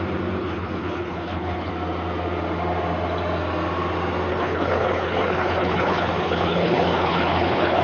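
Steady mechanical hum of a running motor at an even, unchanging pitch.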